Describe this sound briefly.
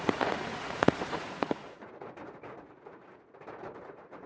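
Rain falling.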